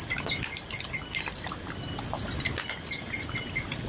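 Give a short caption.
Wood campfire crackling with scattered sharp pops, over steady chirping of rainforest insects and birds.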